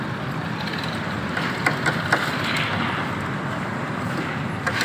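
A few light clicks and scrapes of a screwdriver working the terminal screws of a VFD, over a steady low hum.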